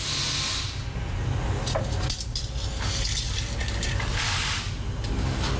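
Forklift running steadily as it lowers the side-by-side, with two bursts of hissing, one near the start and one about two-thirds of the way through, and a few sharp clicks.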